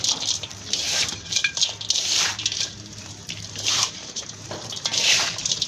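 Handfuls of potting mix (garden soil, cocopeat and sand) scooped up and let fall through the fingers into a galvanised metal tub as it is mixed: a gritty rustling pour that comes in several waves.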